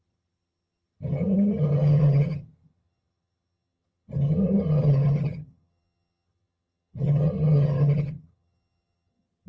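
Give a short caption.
Male lion roaring.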